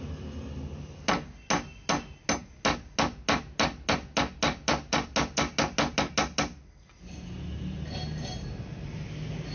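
A hammer strikes metal about twenty times in quick succession, sharp blows that speed up from about two to about five a second and stop abruptly. A low steady hum follows near the end.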